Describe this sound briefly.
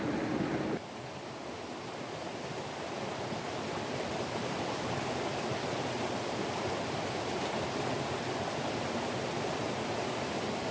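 Mountain stream rushing and splashing over a rocky cascade, a steady, full sound of water.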